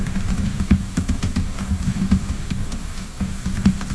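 Laptop keyboard being typed on: a quick, irregular run of light key clicks, over a low steady hum.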